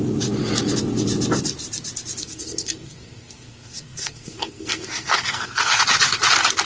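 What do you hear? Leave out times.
Light scratching and clicking of a thin wooden stick working wood glue into a split in a wooden handle.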